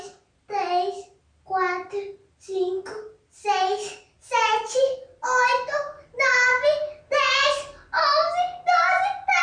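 A young girl's voice counting aloud, one drawn-out number about every second, timing how long she holds a handstand. The numbers grow louder, longer and higher-pitched toward the end.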